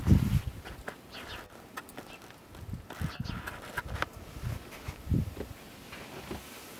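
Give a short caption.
Footsteps in deep snow and camera handling: scattered, irregular soft thumps and crunches with short clicks.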